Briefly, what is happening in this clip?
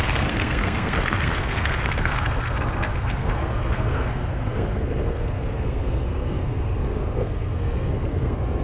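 Wind rushing over the microphone of a motorcycle-mounted camera at riding speed, over the steady low drone of the Yamaha FJR1300's inline-four engine, whose pitch shifts slightly as the revs change.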